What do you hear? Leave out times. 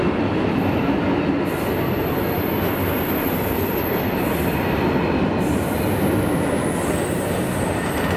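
A freight train's curtain-sided wagons rolling steadily past: a continuous rumble of steel wheels on rail.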